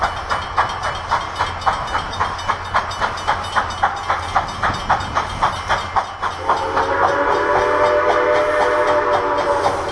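Railroad crossing bell ringing steadily, about three strokes a second. About seven seconds in, the chime steam whistle of Grand Canyon Railway 2-8-2 locomotive 4960 starts one long blast, a chord of several notes held steady.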